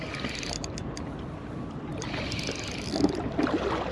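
Spinning reel being wound in with a squid on the line, giving faint clicks, over a low wash of water lapping against shoreline rocks.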